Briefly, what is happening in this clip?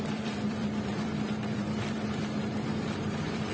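SBSTC express bus under way, its engine drone and road noise heard from on board.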